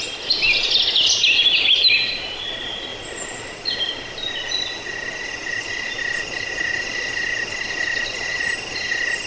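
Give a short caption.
Outdoor countryside ambience: songbirds chirping on and off over a steady, evenly pulsing insect trill.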